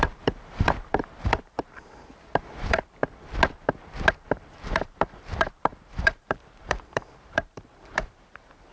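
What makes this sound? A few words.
wood batoning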